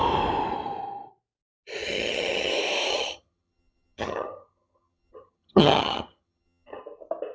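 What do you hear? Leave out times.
A man's heavy, forceful exhales and breaths during a set of bent-over dumbbell rows, a hard breath out with each effortful rep. There are about eight separate breaths.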